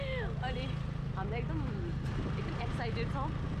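A small motorbike engine runs steadily while riding, with women's voices talking over it.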